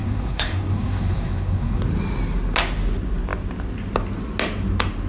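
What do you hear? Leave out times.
Scattered sharp plastic clicks and taps from a handheld mini wireless keyboard being handled and turned over, at irregular intervals.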